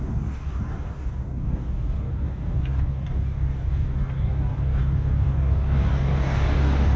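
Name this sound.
motorcycle engine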